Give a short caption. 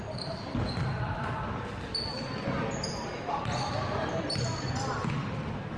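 Live basketball game sound in a sports hall: sneakers squeaking repeatedly in short, high chirps on the wooden court, the ball bouncing, and players and spectators calling out.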